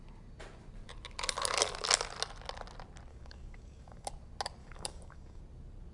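Ice and a straw rattling against a glass jar of iced coffee for about a second, then three single clinks.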